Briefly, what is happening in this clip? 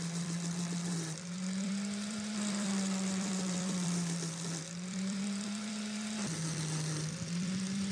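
An angle grinder with an abrasive wheel, held in a pivoting wooden jig, runs continuously while grinding the gullets of a large steel circular saw blade.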